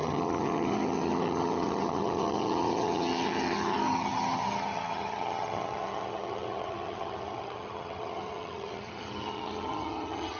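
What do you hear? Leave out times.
XYZ 50cc two-stroke gas engine of a 27% CAP 232 RC model plane, turning a Xoar 20x8 propeller.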